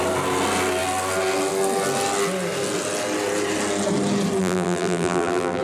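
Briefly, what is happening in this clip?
Engine of a vintage formula racing car running at a steady, fairly high idle, its buzzing note holding an even pitch without revving up.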